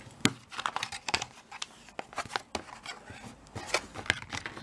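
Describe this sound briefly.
A bone folder scoring and creasing black cardstock: repeated scraping strokes along the card, with paper rustling and light taps as the card is handled and its edges folded up.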